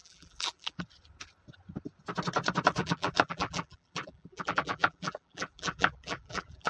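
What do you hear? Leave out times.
Kitchen knife cutting an onion on a bamboo cutting board.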